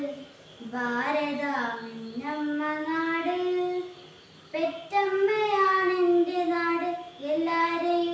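A young girl singing solo and unaccompanied, in long held phrases with short breaths between them.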